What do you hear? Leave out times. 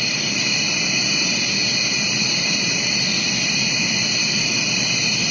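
Night chorus of crickets: a steady, shrill, many-voiced trilling.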